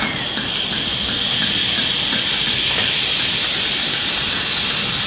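Prosecco poured from the bottle into a rocks glass over ice, fizzing with a faint, steady hiss as it tops a Negroni Sbagliato.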